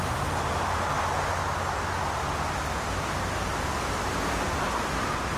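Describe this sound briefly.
Diesel locomotives of a long intermodal freight train working past, a loud steady engine rumble.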